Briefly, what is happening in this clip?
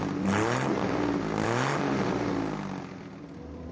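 Six-cylinder 4.25-litre Bentley engine running and being revved with the throttle.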